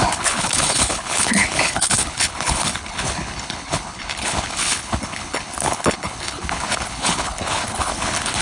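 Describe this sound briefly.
Footsteps through dry brush: boots crunching and twigs snapping in irregular sharp cracks as stiff stems scrape past legs.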